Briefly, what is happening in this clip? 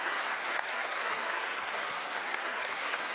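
Church congregation applauding, a steady dense clapping held through the whole stretch.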